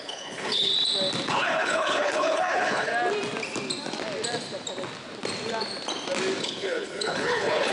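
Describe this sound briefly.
Basketball game sounds: a ball bouncing on the court floor among players' and spectators' voices, with short high squeaks now and then.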